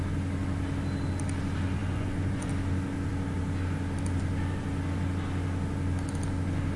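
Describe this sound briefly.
A steady low machine-like hum over background noise.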